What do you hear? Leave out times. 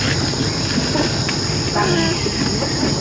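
Steady, high-pitched drone of insects, with faint small sounds close by.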